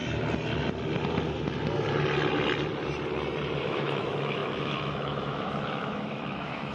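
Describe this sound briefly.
Propeller engines of a formation of light single-engine aerobatic planes droning as they fly past, the sound slowly fading as they move away.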